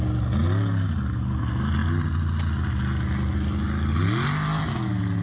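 Mud truck engine running hard through a mud pit, revving up and back down about a second in and again near the end.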